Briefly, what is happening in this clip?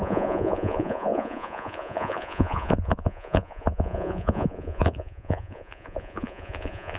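Underwater sound picked up by a diver's camera while spearfishing: a steady, muffled low rush of water.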